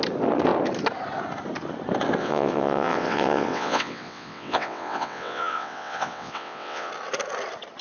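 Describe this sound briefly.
Skateboard wheels rolling and carving on a concrete bowl, broken by sharp clacks of the board popping and landing.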